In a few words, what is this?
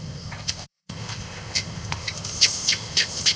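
animal calls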